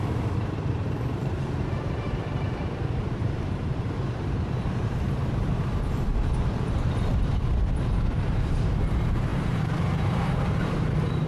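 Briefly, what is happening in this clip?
Passing road traffic.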